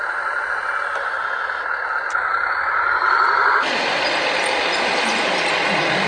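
Radio-controlled model truck running, a steady high whine from its drive. About three and a half seconds in, the sound cuts abruptly to a louder, rougher machine noise.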